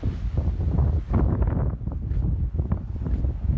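Strong, gusty wind buffeting the phone's microphone: a loud, uneven low rumble that surges with each gust.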